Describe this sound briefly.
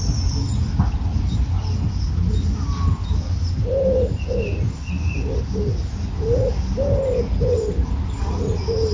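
Birdsong.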